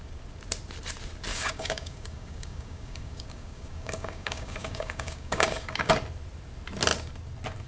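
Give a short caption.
Hands wrapping a small gift in paper, close-miked.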